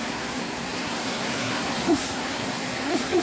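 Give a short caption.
Steady rush of water pouring over a small weir into a river pool.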